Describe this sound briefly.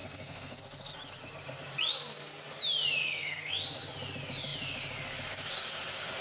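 A hard-steel Miyabi 5000MCD kitchen knife blade scraping back and forth on a whetstone during sharpening.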